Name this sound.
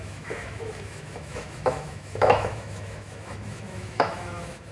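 board eraser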